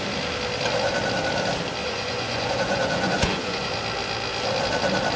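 Taylor T-450 wood stove chuffing like a steam train, the sign of a very hot fire with its air supply shut off, drawing air in surges. A couple of sharp clicks stand out, the loudest a little past the middle.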